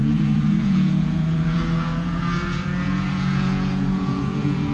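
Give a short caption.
Volkswagen Gol race car engine heard from inside the stripped, roll-caged cabin. It is blipped up and down several times.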